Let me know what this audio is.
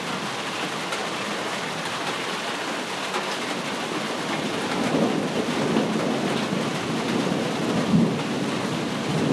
Rain and thunder.